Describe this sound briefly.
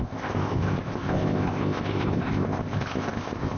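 Dump truck engines running under load while a tipped bed of stone slides and tumbles out, a dense rumbling clatter of rocks with many small knocks.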